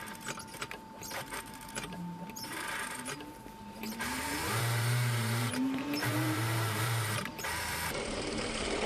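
Industrial single-needle lockstitch sewing machine top-stitching a fabric strap, running in stop-start stretches with two longer runs a little past halfway.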